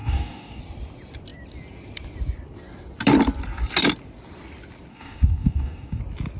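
Two sharp knocks, less than a second apart, about halfway through, with a few faint low thuds around them.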